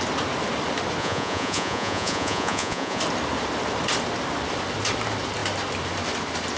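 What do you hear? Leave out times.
Steady rain falling, with sharp individual drop hits standing out at irregular moments.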